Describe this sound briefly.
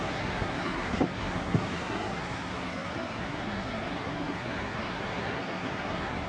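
Steady rush of wind and ocean surf, with wind buffeting the microphone.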